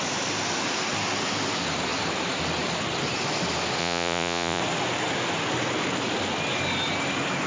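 Waterfall water pouring and splashing over rocks, heard up close as a steady, dense rush.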